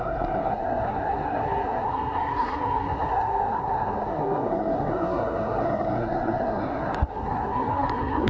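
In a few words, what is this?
air-raid siren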